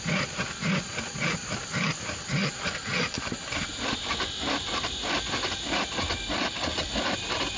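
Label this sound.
saw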